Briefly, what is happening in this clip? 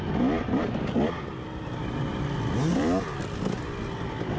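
Dirt bike engine ridden at race pace, its pitch repeatedly climbing and dropping with throttle and gear changes.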